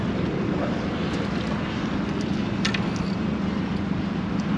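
Steady low hum with wind noise on the microphone aboard a small fishing skiff, and a few faint clicks about three seconds in.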